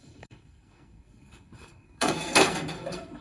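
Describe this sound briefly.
Metal spoon clinking and scraping against a glass baking dish and a small glass bowl as stuffing and tomato sauce are spooned into pepper halves: sharp single clinks with pauses between.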